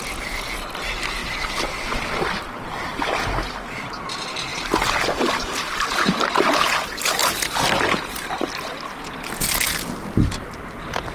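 Water splashing and trickling as a hooked smallmouth bass thrashes at the surface beside a kayak, with a few sharper splashes in the second half.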